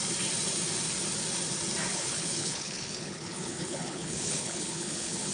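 Marinated yakiniku meat sizzling on a grill grate: a steady hiss of fat and marinade frying.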